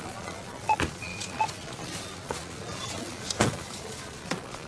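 Supermarket checkout: two short barcode-scanner beeps about a second in, with sharp knocks of groceries being handled on the counter over a steady low hum.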